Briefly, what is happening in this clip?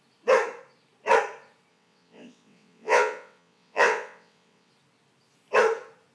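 Boxer dog barking: six loud barks in three pairs.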